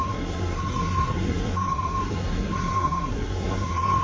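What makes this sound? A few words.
backup alarm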